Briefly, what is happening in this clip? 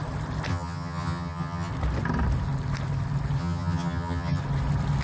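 A boat's motor running steadily at low speed.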